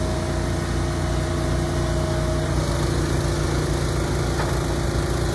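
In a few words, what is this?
engine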